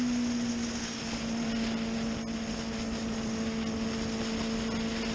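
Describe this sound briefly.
Racing motorcycle engine heard from an on-board camera at speed, with wind rushing past.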